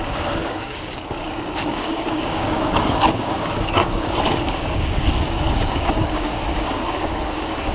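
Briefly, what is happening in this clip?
Mountain bike descending a rough trail: continuous wind rush on the microphone with rattling and scattered sharp knocks from the bike over the ground.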